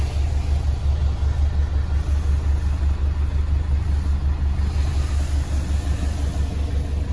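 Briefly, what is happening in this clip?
Range Rover Velar's 2.0-litre four-cylinder diesel idling, a steady low pulsing rumble heard from inside the cabin.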